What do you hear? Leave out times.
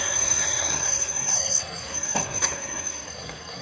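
Street ambience: a steady low hum like distant traffic.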